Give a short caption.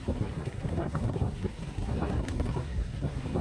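Mountain bike riding fast down a dirt trail, heard from a camera on the handlebar: wind buffeting the microphone, tyres rumbling over the damp dirt, and a steady run of knocks and rattles as the bike goes over bumps.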